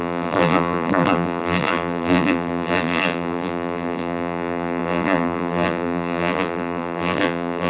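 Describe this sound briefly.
Knife chopping food on a wooden cutting board.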